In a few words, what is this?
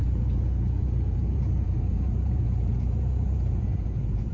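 aircraft engine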